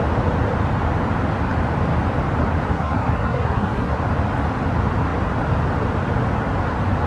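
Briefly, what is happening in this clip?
Steady low rushing outdoor background noise with no distinct events.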